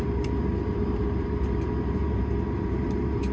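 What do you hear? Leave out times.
Steady cabin noise of an Airbus A220-300 taxiing after landing: its Pratt & Whitney PW1500G geared turbofans at low power, a constant hum with one steady low tone and a fainter higher one, and a few faint ticks.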